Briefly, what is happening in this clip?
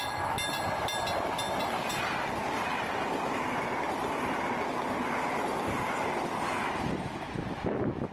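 A VR Pendolino electric tilting train passing at speed.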